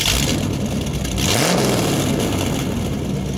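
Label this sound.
car engine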